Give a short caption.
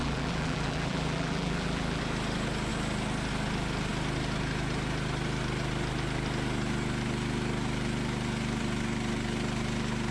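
Kohler engine of a Woodland Mills HM130MAX bandsaw mill running steadily while the band blade cuts through a log, its engine note shifting a couple of times.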